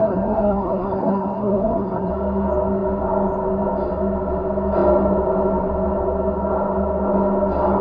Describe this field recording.
metal pedestrian bridge from tram to metro station, above the motorway, (Sony PCM D50, DIY contact mics)